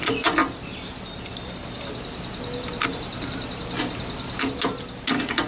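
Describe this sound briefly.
Loose steel bolts, nuts and washers clinking and tapping as they are handled and fitted through a rusty strut top mount, with scattered sharp clinks and two short runs of fast, high ticking.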